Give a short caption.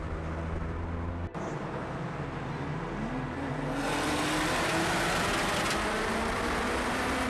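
Car engine droning steadily at motorway cruise, heard inside the cabin of a K20-turbo Ford Escort. After a cut, convoy cars run on the motorway: an engine revs up with a rising pitch.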